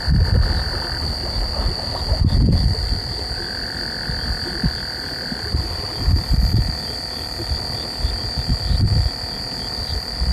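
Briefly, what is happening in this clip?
Night chorus.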